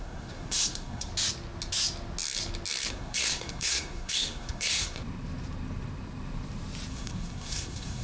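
Rhythmic swishing rubs of a gloved hand over a long-haired cat's coat, about two a second, nine in a row, then a few fainter ones near the end.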